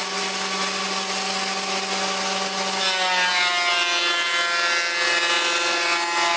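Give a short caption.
Benchtop thickness planer running and planing wooden boards: a steady motor whine over a low hum, its pitch sagging and recovering as the boards feed through the cutterhead.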